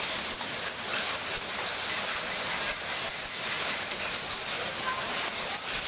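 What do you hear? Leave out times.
Hailstorm: heavy rain and hail falling on the street and roofs, a dense steady hiss with many small hits.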